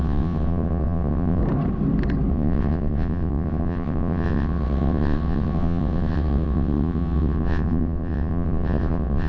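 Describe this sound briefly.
Loud, steady wind rush on the microphone of a bike-mounted action camera at racing speed, with frequent small clicks and rattles.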